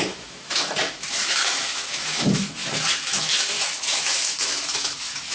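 Protective plastic masking film being peeled back off a bath around the waste hole: a crackly rustling with a few sharper rips near the start.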